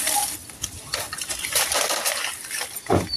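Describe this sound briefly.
Dry sand-cement chunks crunching and crumbling in bare hands, with gritty crackles and grains pouring onto the slabs below.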